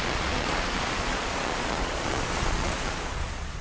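Small ocean waves breaking and washing up the sand, an even rushing hiss that eases near the end, with wind rumbling on the microphone underneath.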